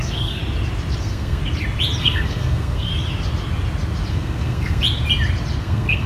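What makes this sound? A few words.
songbird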